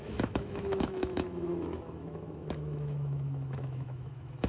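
Aerial fireworks shells bursting: a quick run of sharp bangs in the first second and a half, another about three seconds in, and two close together near the end, over a steady low hum of car engines.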